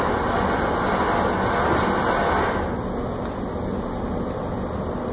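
A steady mechanical hum that drops a little in level about halfway through, with no distinct clicks or knocks.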